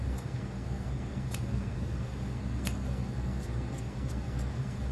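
Tailor's shears cutting through a single thick layer of suit-jacket cloth: a run of small sharp snips as the blades close, two of them standing out about a second and a half apart, over a steady low hum.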